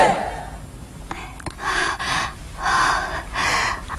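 Crowd shouting cuts off in the first half second. Then a woman gasps, with two or three long, heavy breaths.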